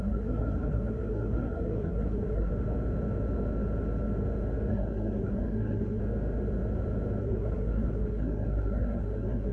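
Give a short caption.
Steady cockpit noise of a Van's RV-12iS in flight: the Rotax 912iS engine and propeller running evenly with a deep rumble and wind rush.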